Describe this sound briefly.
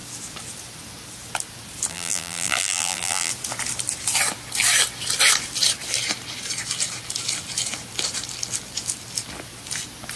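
Mule deer pulling and chewing dry hay.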